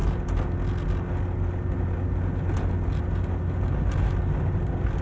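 Inside a moving car's cabin: steady engine and tyre rumble on a snow-covered road, with a few light clicks.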